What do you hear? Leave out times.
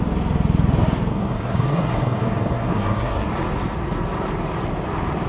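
Large military rotorcraft running overhead, a steady heavy rotor and turbine drone with a rapid low beat.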